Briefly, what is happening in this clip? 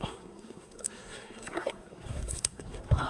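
Shallow water sloshing and splashing as a person steps down into it and wades, with scattered small clicks and snaps of brush.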